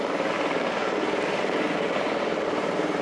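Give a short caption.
Helicopter flying past, its rotor blades beating rapidly and its engine running steadily at an even, loud level.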